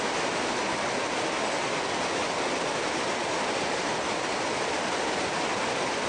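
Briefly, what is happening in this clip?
River rapids rushing over rocks: a steady, unbroken wash of white water.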